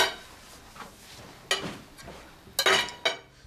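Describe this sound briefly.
Glassware and dishes clinking at a dinner table.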